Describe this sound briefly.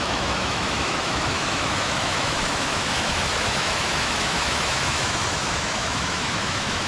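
Water of a small waterfall running steadily.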